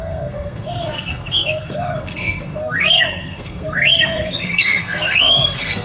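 High-pitched animal calls, sweeping up and down, thicker and louder in the second half, over a steady series of short, lower notes repeating about twice a second.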